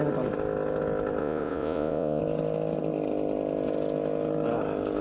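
Small fishing boat's engine running steadily at an even, unchanging pitch.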